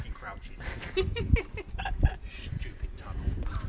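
Indistinct voices over a steady low rumble, with a few thumps from people walking on a stone path, the loudest about two seconds in.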